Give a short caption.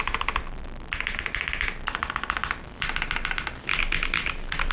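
Fast typing on two 65% mechanical keyboards at once, a KBD67 Lite and a D65 with linear switches: a dense stream of key clacks.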